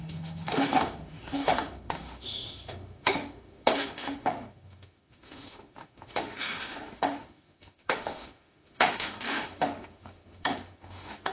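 Steel spoon scraping and clinking against the sides and bottom of a stainless steel saucepan as thick milk-and-rice firni is stirred, in quick irregular strokes. The stirring is kept up so the thickening milk does not catch on the bottom.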